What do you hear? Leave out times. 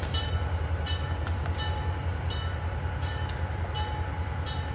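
Diesel locomotive rumbling low as it shoves a cut of covered hoppers.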